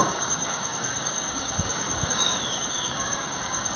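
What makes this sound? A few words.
insect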